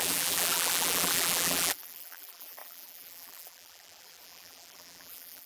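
Waterfall rushing, a loud steady roar of falling water that cuts off abruptly about two seconds in. It leaves only a faint steady hiss with thin high tones.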